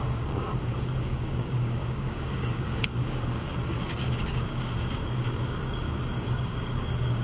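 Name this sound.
potter's wheel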